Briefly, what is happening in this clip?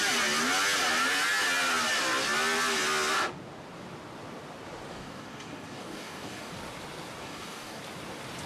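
Handheld angle grinder cutting carbon fibre.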